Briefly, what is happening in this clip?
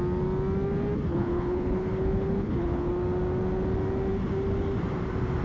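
Sport motorcycle engine pulling hard through the gears.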